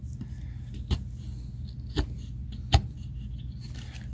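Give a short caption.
Folding knife blade shaving slivers off a hardwood hatchet handle: a dozen or so short, sharp scraping cuts at uneven intervals. The handle is being trimmed to fit the hatchet head.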